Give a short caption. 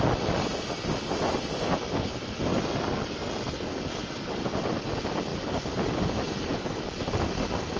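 Wind rushing and buffeting over the microphone of a handlebar-mounted phone on a moving bicycle, mixed with the drone of a farm tractor's engine ahead.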